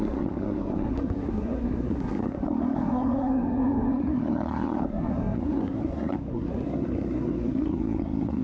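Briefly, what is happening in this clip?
Yamaha Ténéré 700's 689 cc CP2 parallel-twin engine, heard through an aftermarket Dominator GP1 exhaust while riding.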